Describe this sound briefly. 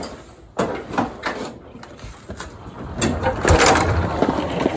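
Irregular clunks, knocks and rattles of a Toro Wheel Horse lawn tractor being rolled out of a shed with its engine off, the wheels bumping over the door threshold onto a concrete ramp.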